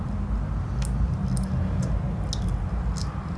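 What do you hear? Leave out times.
Used engine oil draining in a thin stream from a 125cc dirt bike's sump drain hole, heard as light irregular ticks over a low steady rumble.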